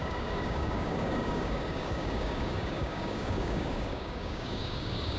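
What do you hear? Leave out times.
Ocean surf breaking and washing over rocks, with wind noise on the microphone.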